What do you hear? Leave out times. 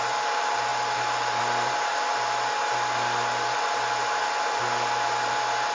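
Hot-air blowers of a Scotle IR360 BGA rework station running steadily through a reflow profile: a constant blowing rush with a steady whine.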